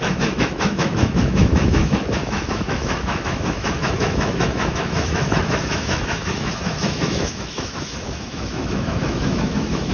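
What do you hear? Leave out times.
A steam train running, heard from a carriage behind the GWR Manor-class 4-6-0 Odney Manor: wheels clattering along the rails, with the locomotive's steam exhaust.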